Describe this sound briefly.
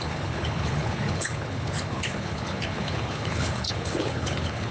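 Pot of snakehead fish porridge simmering on a tabletop stove: a steady low noise with scattered small pops and clicks of bubbles breaking.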